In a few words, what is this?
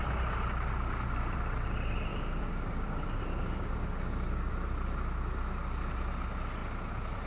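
vehicle engine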